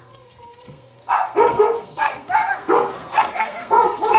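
Vizsla–Labrador mix dog yelping and whining in a quick run of loud, high-pitched cries, starting about a second in: an excited greeting of its owners.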